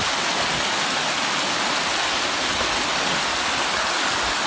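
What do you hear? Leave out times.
Steady rush of flowing water, like a flooded stream.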